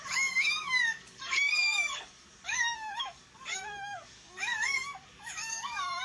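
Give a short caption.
Newborn Doberman puppies crying.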